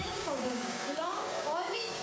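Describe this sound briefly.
A woman speaking steadily into a microphone through a public-address system, over a steady whirring background noise.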